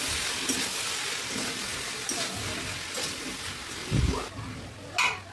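Fried rice sizzling in a black iron kadai while a steel spatula stirs and tosses it, scraping against the pan. The sizzle fades about four and a half seconds in, and near the end the spatula strikes the pan once with a sharp metallic clink.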